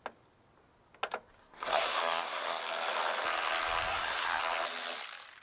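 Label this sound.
cordless drill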